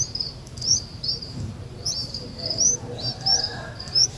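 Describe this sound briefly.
Red-vented bulbul nestlings begging at the nest.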